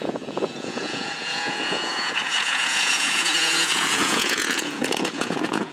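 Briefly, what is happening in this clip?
Citroën DS3 rally car engine accelerating hard toward and past the listener.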